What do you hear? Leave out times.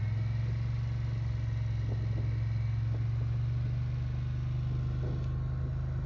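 A vehicle's engine running steadily at a slow crawl, a deep, even hum.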